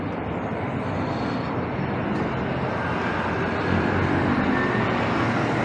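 Steady street traffic noise, a low-weighted rumble of passing vehicles that gets a little louder about three and a half seconds in.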